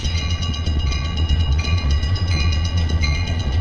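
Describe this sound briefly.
Freight train led by EMD SD40-series diesel locomotives passing a grade crossing, with a steady deep engine rumble.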